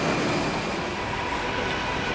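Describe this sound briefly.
Airbus A330-200 jet engines running loud and steady during a landing: a rushing roar with a low hum.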